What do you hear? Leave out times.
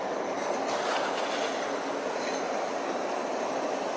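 G scale live steam tram and its coaches running along garden railway track: a steady rolling rumble with no clear beat.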